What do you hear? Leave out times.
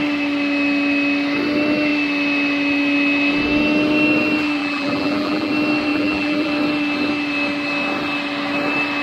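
Vacuum cleaner running steadily, its wand nozzle being drawn over a cat's fur, with a steady whine over the rush of suction.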